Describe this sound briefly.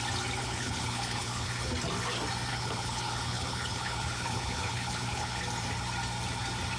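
Water pouring steadily into an aquarium from a fill pipe during a water change.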